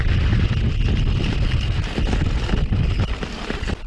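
Wind buffeting the camera microphone while a mountain bike rolls fast over rough dirt and gravel, its tyres and frame rattling. The noise eases a little near the end.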